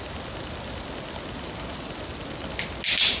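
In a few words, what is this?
clicker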